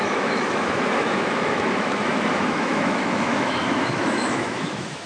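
A train crossing a railway viaduct, a steady rushing rumble that fades away over the last second and a half.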